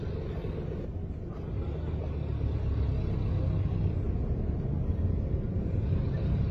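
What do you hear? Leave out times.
Car engine and road noise heard from inside the cabin while driving through town traffic.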